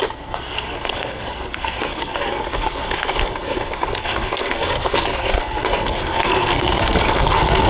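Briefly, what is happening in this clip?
Mountain bike ridden along dirt singletrack.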